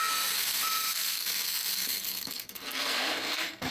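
Airsoft BBs poured from a bottle down the loading tube of an M132 microgun: a continuous rattling clatter of many small plastic pellets for about two and a half seconds, then a second, shorter pour about three seconds in.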